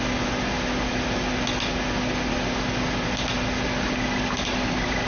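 Three clicks of a computer mouse button, about a second and a half apart starting about one and a half seconds in, each a quick press-and-release double tick, over a faint steady hum.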